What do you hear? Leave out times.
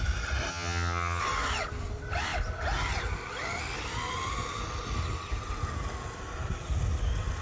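Small RC drift car's electric motor whining, climbing in pitch as it speeds up.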